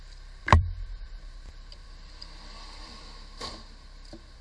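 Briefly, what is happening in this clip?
Hand-tool work on a starter motor under a van.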